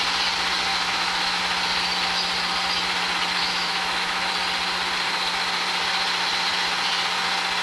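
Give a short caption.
Super 8 film projector running: a steady mechanical whir with a constant low hum and hiss that does not change.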